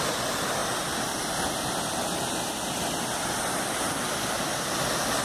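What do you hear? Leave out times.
A waterfall plunging into a rock-walled pool: a steady, unbroken rush of falling water.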